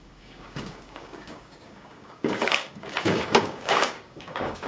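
Footsteps crunching and scraping over burnt debris and plaster rubble, an uneven run of steps starting about halfway through, with a sharp knock near the end.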